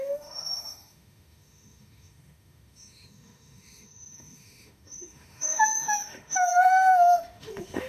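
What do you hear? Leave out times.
Siberian husky whining and yowling.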